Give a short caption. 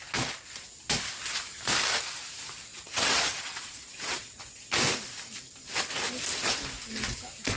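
Machete (parang) slashing through brush and undergrowth.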